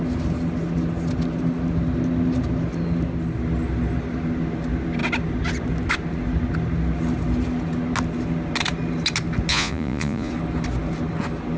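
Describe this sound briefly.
Sharp metallic clicks and clinks of pliers and a spring hose clamp worked on a car's thermostat housing and coolant hose, in two busy clusters with a few single clicks between. A steady low hum continues underneath.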